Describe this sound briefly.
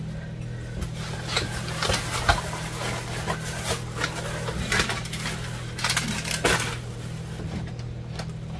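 Plastic shopping bag rustling and papers being handled, in short, irregular crinkles and ticks.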